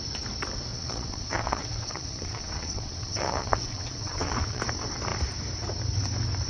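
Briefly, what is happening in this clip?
Steady high-pitched chirring of an insect chorus in outdoor ambience.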